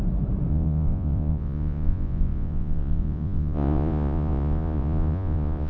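Steady low road and engine drone inside a small 1.3-litre car cruising on a highway. About two-thirds of the way through, the sound turns brighter, with more hiss in the middle range.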